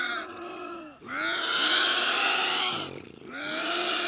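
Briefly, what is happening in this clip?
Two bobcats yowling at each other in a standoff.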